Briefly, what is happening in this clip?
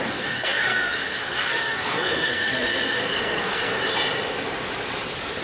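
Oxy-acetylene gas welding torch flame hissing steadily on steel pipe during brass braze-welding.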